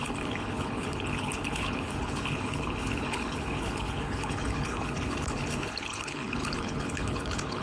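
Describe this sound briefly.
Electric pet water fountain running with its lid off: the submersible pump burbles and trickles water steadily under a faint motor hum.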